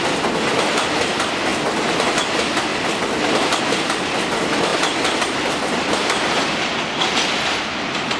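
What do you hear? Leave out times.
R188 subway train pulling out and accelerating.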